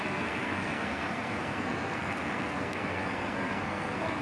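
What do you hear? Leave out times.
Steady outdoor street background noise, like distant traffic, with indistinct voices mixed in.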